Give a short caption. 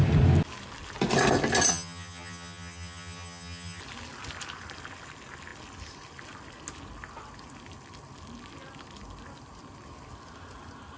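Water at a rolling boil in a pot with tomatoes blanching in it, a soft steady bubbling hiss for most of the clip. It opens with a low hum and a couple of sharp clicks as a plastic lid goes onto a container, cut off abruptly.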